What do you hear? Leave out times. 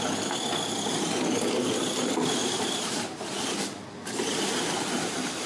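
Axial SCX10 electric RC crawler running, its motor and gears whining and rising and falling in pitch with the throttle, with dry leaves rustling throughout. A few sharp clicks.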